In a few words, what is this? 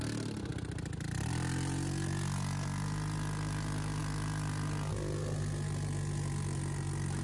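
buggy engine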